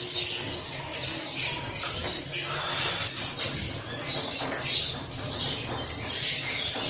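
A pot of rice and water simmering on a gas stove, bubbling with a steady crackle of small irregular pops.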